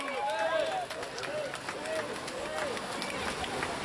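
Several voices shouting at once, no clear words, loudest in the first second and dying down after about three seconds, over the splashing of swimmers.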